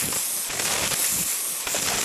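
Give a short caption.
CNC plasma table's torch cutting steel diamond plate: a steady loud hiss of the plasma arc.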